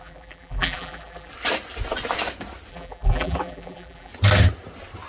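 Footsteps crunching and clinking over a floor littered with paper, cardboard and bottles: about five separate steps, roughly one a second, with the loudest a little before the end.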